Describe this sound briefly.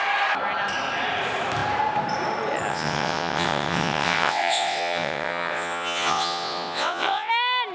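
Indoor basketball game sound: spectators talking and cheering, with a ball bouncing on the court and sneakers squeaking on the floor.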